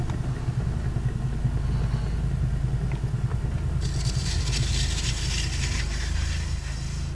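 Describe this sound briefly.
Paint spinner turning a freshly poured acrylic canvas: a steady low rumble.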